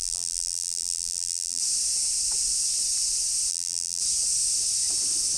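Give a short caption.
A dense insect chorus makes a steady, high-pitched drone without a break, over a faint low rumble.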